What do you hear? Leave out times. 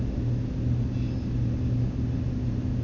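A steady low mechanical hum.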